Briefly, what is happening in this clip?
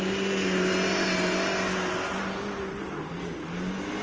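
Rally cars passing one after another on a snowy gravel stage, their engines revving hard. The pitch keeps dropping and climbing as the drivers lift off and change gear through the corner.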